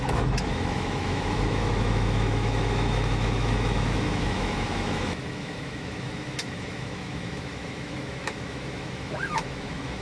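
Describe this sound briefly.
Rotax 912 four-cylinder aircraft engine heard from the cockpit, running loud and steady.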